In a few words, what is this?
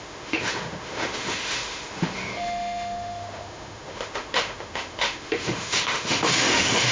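tape measure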